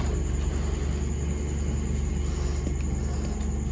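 Hands pressing and rubbing through crumbled gym chalk powder, a soft powdery rustle with a few faint ticks, over a steady low hum.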